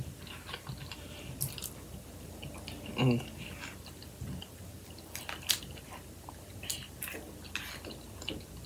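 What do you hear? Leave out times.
A person chewing a mouthful of rice and beans.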